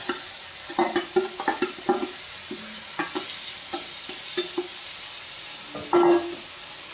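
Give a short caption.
Diced potatoes frying in a kadai over a gas flame: a steady sizzle with a spatula scraping and knocking against the pan as it stirs.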